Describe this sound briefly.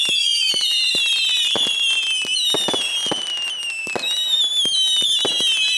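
Silver Spiders 50-shot firework cake firing shot after shot: whistling tails, each falling in pitch and overlapping the next, among sharp cracks from the launches and crackling silver bursts.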